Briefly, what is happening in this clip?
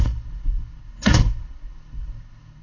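Upholstery staple gun firing staples through fabric into a wall panel.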